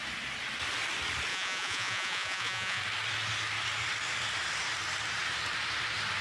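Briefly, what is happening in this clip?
HO scale model train cars rolling along the track, a steady hiss from the wheels on the rails.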